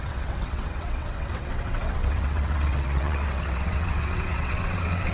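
Crane truck's diesel engine running steadily, picking up in speed and level about one and a half seconds in, with a faint high whine joining it.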